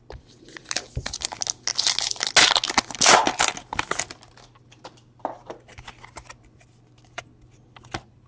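Foil wrapper of a baseball card pack torn open and crumpled: a loud crinkling tear for about three seconds, then a few short clicks and slides as the stack of cards is handled.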